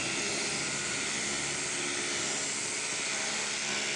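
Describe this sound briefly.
Handheld electric drill running steadily as a twist bit bores into a wooden board.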